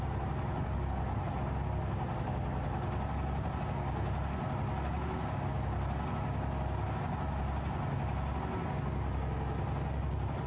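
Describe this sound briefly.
Khlong Saen Saep canal express boat's diesel engine running steadily under way, a loud, unbroken low drone heard from on board.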